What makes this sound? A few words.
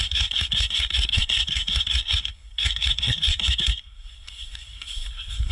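airsoft gun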